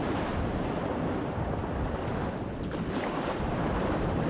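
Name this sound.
sea waves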